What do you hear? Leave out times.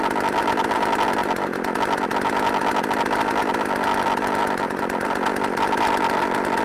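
Poulan Pro 42cc two-stroke chainsaw engine running steadily without cutting.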